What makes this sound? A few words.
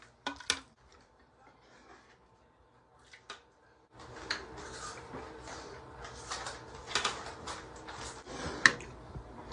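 water tap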